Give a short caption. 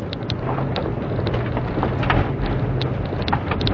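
Cabin noise of a 2006 Holden Barina driven hard on a dirt khanacross course: the engine and tyre rumble run on and on, with many sharp ticks of gravel and stones striking the car's underside and wheel arches.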